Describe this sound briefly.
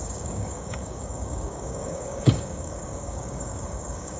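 Steady high-pitched chirring of insects in summer grass, with four sharp knocks of kitchen utensils on the table and pot.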